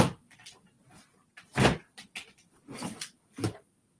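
Four short bumps and knocks of objects being handled and set down, the loudest near the start and about two seconds in.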